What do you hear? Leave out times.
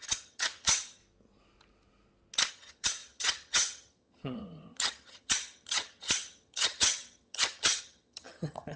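Slide of a WE Glock 19 gas-blowback airsoft pistol with an SAI slide kit being racked by hand again and again, a run of sharp plastic-and-metal clacks in three quick series. The slide cycles freely through these racks without the outer-barrel lock-up jam it is being worked to reproduce.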